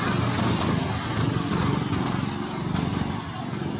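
Low, pulsing rumble of an engine running, rising and falling in level.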